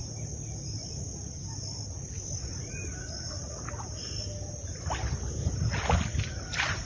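Wind rumbling on the microphone under a steady high hiss, with a few short water splashes and drips from about four and a half seconds in as a wet cast net is gathered up in the lake.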